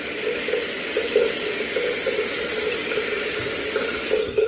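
Bathroom tap running into the sink in a steady stream, rinsing up after a shave; the water shuts off near the end.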